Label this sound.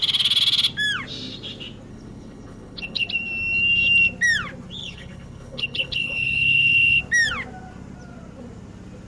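iora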